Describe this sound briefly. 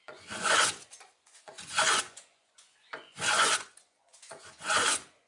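Block plane blade rubbed back and forth by hand on fine sandpaper during sharpening.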